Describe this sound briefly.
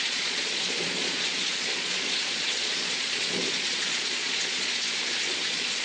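Steady heavy rain falling in a thunderstorm, an even hiss with a few sharp ticks of drops.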